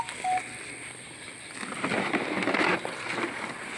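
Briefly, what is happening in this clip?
Footsteps and rustling through wet grass along a muddy ditch bank.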